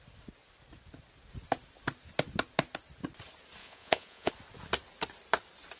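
Sharp knocks of a hand tool striking the hard clay wall of a freshly dug pit: an irregular run of about a dozen quick strikes from about two seconds in until near the end, over low scuffing of soil.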